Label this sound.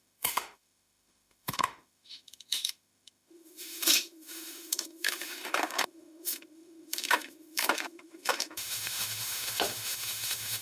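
power tool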